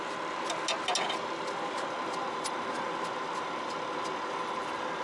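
A few sharp metallic clicks of a wrench working at the battery connection, about half a second in, over a steady hum like an idling engine.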